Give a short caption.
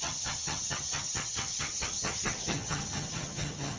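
Steam locomotive 3801, a NSW C38 class Pacific, passing close beneath with a loud hiss of steam and a fast, even beat of its exhaust and running gear.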